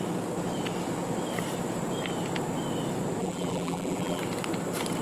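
Outdoor background with a steady high-pitched insect drone and a few faint short chirps. Light clicks and crinkles of a zip-top plastic parts bag being handled come now and then, more of them near the end.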